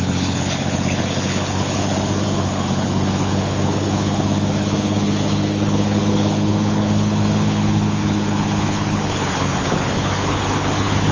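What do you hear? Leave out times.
A 2007 Dodge Cummins 5.9 L 24-valve diesel, straight-piped through a 4-inch exhaust with the silencer ring removed and breathing through a K&N intake, droning while driving, heard from inside the cab.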